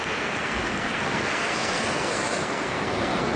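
Steady hiss of sea surf washing on the shore, swelling slightly about halfway through, with some wind on the microphone.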